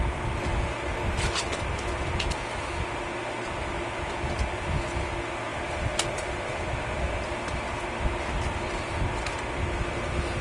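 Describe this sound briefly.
A steady low rumble with a constant hum, broken by a few brief light clicks and taps.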